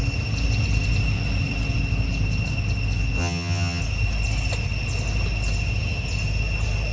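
A steady, unbroken high-pitched insect drone, with a low rumble underneath and a few faint clicks.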